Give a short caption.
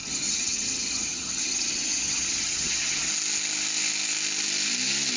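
Small internal-combustion engine of a radio-controlled Cessna 177 Cardinal scale model, revving up and down again and again as the model taxis on grass.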